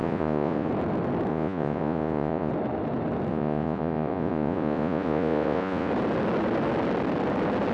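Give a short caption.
Yamaha R1 sportbike's inline-four engine at racing speed under heavy wind rush on the microphone, its pitch rising and falling as the bike accelerates and slows through the corners.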